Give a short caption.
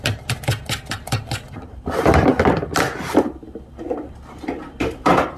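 Chopsticks clicking and clattering against a stainless steel cup in a quick, uneven rhythm.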